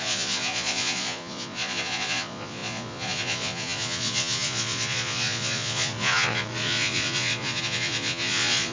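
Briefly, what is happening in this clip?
Cloth rag rubbing dye stain into a bare mahogany guitar body: continuous scratchy wiping made of many quick back-and-forth strokes.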